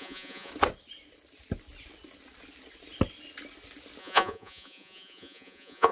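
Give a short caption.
A small axe splitting firewood on a chopping block.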